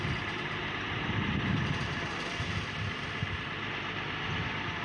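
Truck engine idling, a steady low rumble.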